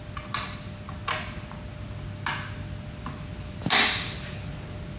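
Metal cap being fitted back over the hook and bobbin of a Cowboy CB4500 cylinder-arm leather sewing machine: a few light metal clicks, then a louder click with a brief ring about four seconds in as the cap seats.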